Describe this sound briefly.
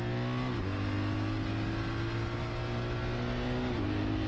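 BMW R1300 GS's boxer twin under hard acceleration, its pitch climbing and dropping in steps at each upshift, with loud wind rush at high speed.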